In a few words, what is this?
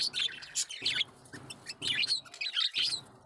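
budgerigar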